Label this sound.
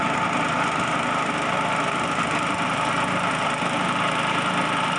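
shredder engine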